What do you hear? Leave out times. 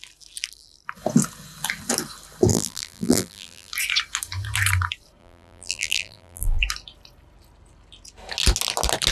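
Car tyre crushing brittle objects such as a ceramic figurine, a clay pot and plastic toys: a series of cracking and crunching bursts.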